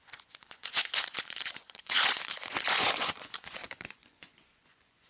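A foil booster-pack wrapper crinkling and being torn open, with a louder, longer rip about two seconds in.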